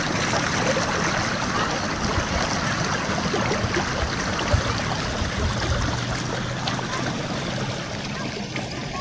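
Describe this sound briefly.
Stream running through gaps in its ice cover, recorded on a OnePlus Nord phone.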